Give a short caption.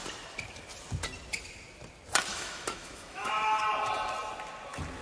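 Badminton rally sounds on an indoor court.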